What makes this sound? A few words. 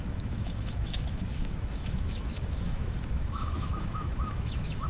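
mortar and pestle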